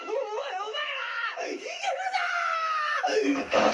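An anime character's voice screaming and wailing in Japanese, the pitch wavering up and down, with a long drawn-out cry in the second half.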